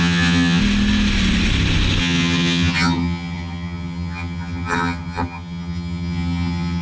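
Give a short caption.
ATV (quad bike) engine running steadily while the quad is ridden over a dirt track, a constant drone over a heavy low rumble.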